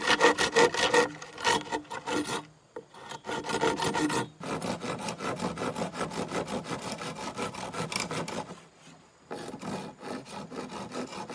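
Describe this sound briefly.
Hand saw cutting bamboo in quick back-and-forth strokes, broken by short pauses.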